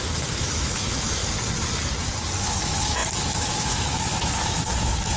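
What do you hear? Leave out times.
Salmon fillets sizzling in hot oil in a frying pan.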